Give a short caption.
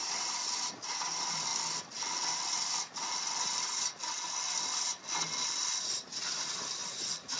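Turning gouge cutting a large wooden cylinder spinning on a wood lathe, a steady rasping hiss of shavings coming off.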